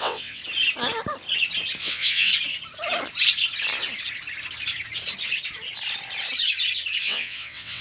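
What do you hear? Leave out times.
Blue-fronted amazon parrots squawking and calling over a constant high twittering chatter of many birds.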